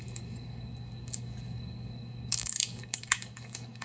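A trading card in a plastic holder being handled: a few light clicks, then a short rustle and clicks about two-thirds of the way through, over a steady low hum.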